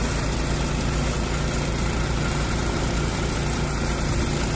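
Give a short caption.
High-pressure water jet spraying onto an excavator's steel bucket and tracks, with an engine running steadily underneath.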